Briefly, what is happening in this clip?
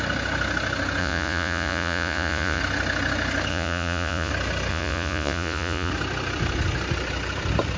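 Land Rover Discovery's engine running at a low idle as it crawls down a rutted, stony track.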